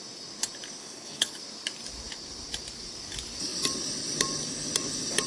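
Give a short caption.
Metal spoon clinking and scraping against a ceramic bowl while stirring a thick sauce, in short irregular ticks.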